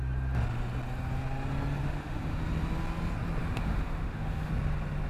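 Kawasaki Z800's inline-four engine running under way, fitted with a changed exhaust, its note rising slowly as the bike accelerates, with wind and road noise on the microphone.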